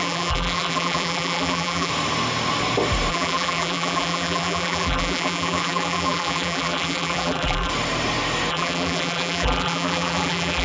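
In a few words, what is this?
factory machinery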